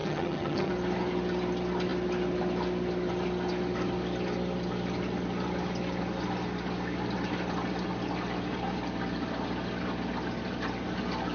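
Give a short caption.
Reef aquarium's water circulation: steady trickling, pouring water with a steady low hum underneath.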